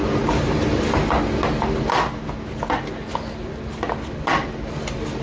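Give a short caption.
Hands kneading rice-flour dough in a white ceramic bowl, with irregular sharp knocks and clacks from the bowl as it is worked.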